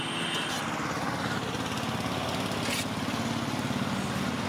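A small engine running steadily close by, its firing heard as a fast even rhythm.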